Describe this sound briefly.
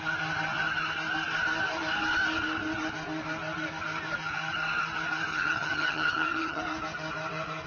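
Car doing donuts: the engine is held at steady high revs while the spinning tyres squeal and skid on the pavement without a break.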